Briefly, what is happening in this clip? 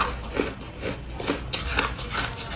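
Close-miked crunching and chewing of crushed ice, with scraping and clinking against a glass bowl.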